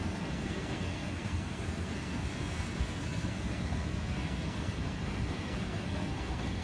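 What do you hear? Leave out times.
Cars of a mixed freight train (covered hoppers, tank cars and boxcars) rolling past on steel wheels over the rails.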